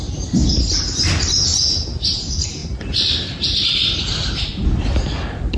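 Birds nesting in the open house frame, chirping faintly on and off in short high calls.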